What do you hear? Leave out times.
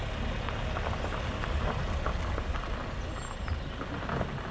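A car rolling along a gravel road: a steady low rumble from tyres and engine, with many small crackles and pops of gravel under the tyres.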